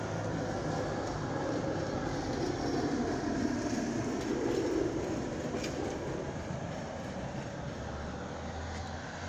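Steady rumble of a passing vehicle on a nearby street, swelling about midway and easing off toward the end.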